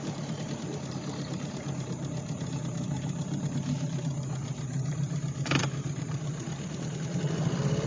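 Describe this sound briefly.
Tohatsu 9.8 outboard motor running steadily, pushing the small boat along.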